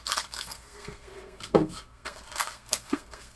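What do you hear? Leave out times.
Foil wrapper of a Crown Royale basketball card pack being torn open and crinkled by hand.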